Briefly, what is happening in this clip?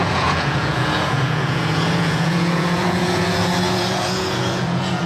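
Several small rookie rod race cars running together at racing speed, engines revving up and down as they pass.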